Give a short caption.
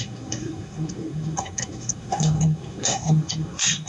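Scattered light clicks and small metallic knocks from hands and a screwdriver working on wires and a circuit breaker in a steel breaker panel, a few of them louder, over a faint low hum.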